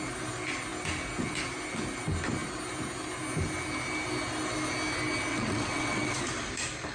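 Electric tilt-head stand mixer running steadily, beating box-cake batter with its wire whisk in a steel bowl, with light clicks of the whisk against the bowl. Its steady whine drops away about six seconds in, as the mixer winds down, followed by a click.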